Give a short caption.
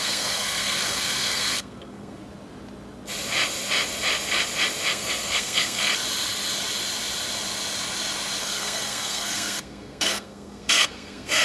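Gravity-feed airbrush spraying paint in on-and-off spells of hiss, the air cutting off several times and fluttering in quick pulses where the trigger is feathered.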